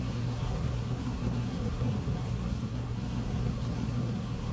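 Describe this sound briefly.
Light single-engine airplane's engine and propeller running steadily at low taxi power, heard from inside the cockpit as an even, low hum.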